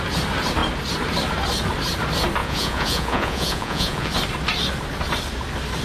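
Thew Type O steam shovel's steam engine running, its exhaust chuffing rhythmically at about three beats a second, the beats growing slower and more irregular about halfway through, over a low steady rumble.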